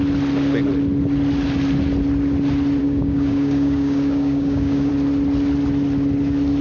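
An engine running at a steady speed, with wind noise on the microphone.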